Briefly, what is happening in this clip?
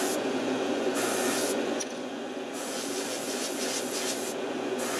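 An airbrush spraying paint in long bursts, its hiss cutting out briefly a dozen or so times as the trigger is let off and pressed again. A steady hum runs underneath.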